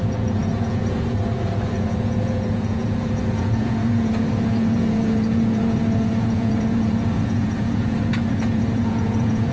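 Self-propelled forage harvester working in standing maize, heard from inside its cab: a loud, steady engine and machine drone with a strong even hum. A single short click comes about eight seconds in.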